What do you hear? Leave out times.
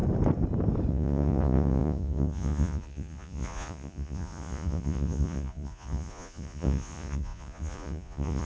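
Wind buffeting the microphone in a heavy, uneven rumble, with irregular knocks and crunches of movement over hard-packed snow.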